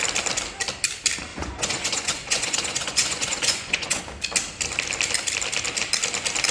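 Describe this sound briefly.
An ensemble playing percussion on tabletops, many quick taps and knocks in rhythm.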